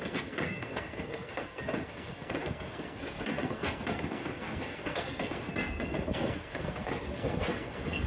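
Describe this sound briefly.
Vintage passenger coaches rolling slowly past, their steel wheels clicking irregularly over rail joints above a steady rumble.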